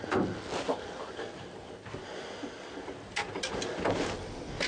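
A few sharp clicks and knocks with soft rustling: close handling noise, one loud click early and a quick cluster of clicks later.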